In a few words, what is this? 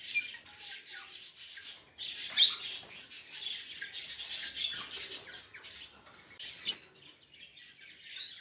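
parrot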